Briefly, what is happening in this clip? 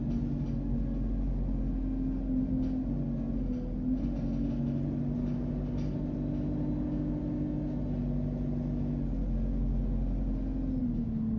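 Single-deck bus running, heard from inside the passenger saloon: a steady engine and drivetrain rumble with a hum whose pitch dips and rises a few times.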